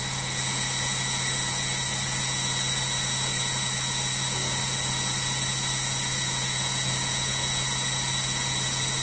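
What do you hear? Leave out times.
Logik front-loading washing machine in its final spin, the drum turning at a steady high speed with a high-pitched motor whine over a low hum.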